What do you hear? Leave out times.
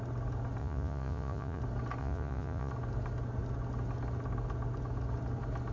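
Magpie Daedalus spinning wheel running at a steady speed: its drive and whirling flyer give an even mechanical hum.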